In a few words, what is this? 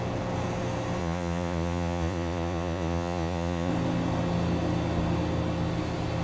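machine hum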